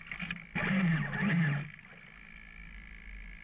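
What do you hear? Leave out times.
Onboard sound of an RC drag boat's Turnigy 3974 2200KV brushless motor and propeller on a 3S LiPo. It gives a quick string of short throttle blips.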